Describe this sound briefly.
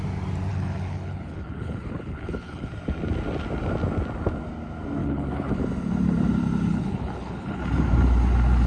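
Heavy diesel trucks, dump trucks among them, driving past one after another up a steep grade, their engines pulling hard under load.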